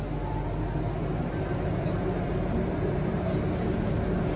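Metro train running through a tunnel, heard from inside the carriage: a steady low rumble of wheels and running gear that slowly grows louder.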